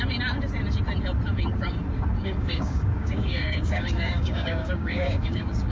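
Steady low rumble of a car driving, heard inside the cabin, under a woman talking.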